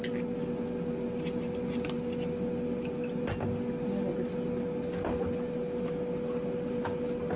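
Bottles and a glass being handled on a kitchen counter during cocktail mixing: small clicks and two sharp knocks, about three and a half and five and a half seconds in. Under them runs a steady hum.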